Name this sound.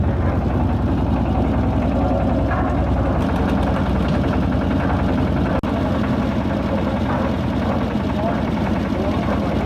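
concrete mixer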